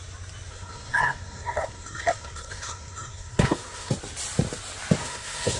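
A few short, faint animal calls, then a run of light knocks about twice a second.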